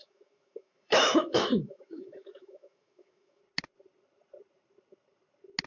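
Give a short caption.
A few quick keystrokes on a computer keyboard.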